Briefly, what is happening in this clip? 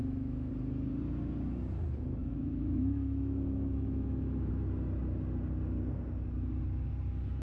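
Motorcycle engine running under way, its pitch rising and falling several times as the throttle is opened and closed, over a steady low rumble.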